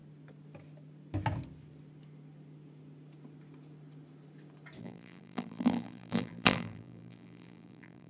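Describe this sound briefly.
Bosch washing machine on a curtain wash: a steady low hum.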